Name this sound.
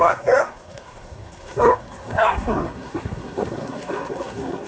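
dog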